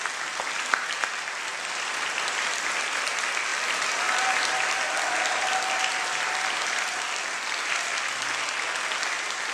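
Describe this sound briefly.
Audience applauding steadily: dense, even clapping after a performance.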